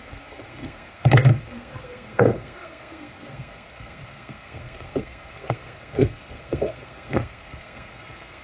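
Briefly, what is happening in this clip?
A large lump of slime being kneaded, pressed and patted by hand on a tabletop: scattered soft thuds and squishes.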